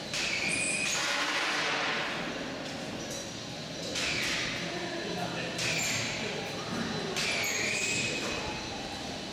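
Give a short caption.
Indistinct voices echoing in a large indoor hall, with about a dozen short, loud bursts scattered through, some high-pitched.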